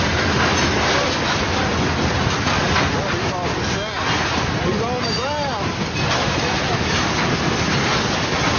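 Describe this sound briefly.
Freight train covered hopper cars rolling past on derailed wheels at a track frog, with steady rolling noise, scattered high-pitched wheel squeals and clanks throughout.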